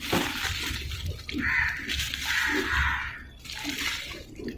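Plastic grow bag around an oyster mushroom block crinkling and rustling in the hands as the block is handled and turned over.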